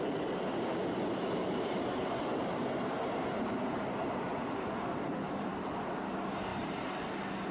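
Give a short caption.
Keikyu electric train at an underground platform.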